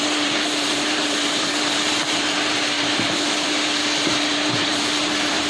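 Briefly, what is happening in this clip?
Minced pork, carrot and jicama filling sizzling steadily as a wooden spatula stir-fries it in a wok over high heat, with a steady low hum underneath.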